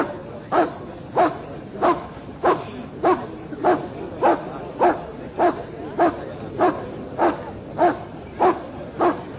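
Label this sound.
dog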